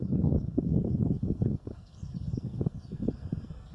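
Wind buffeting the microphone in gusts, strongest in the first two seconds and easing after that, with faint high bird chirps in the middle.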